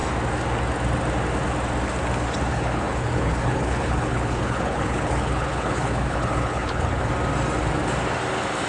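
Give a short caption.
Diesel locomotive engine running steadily close by, a deep, even drone with exhaust rumble and no change in pitch.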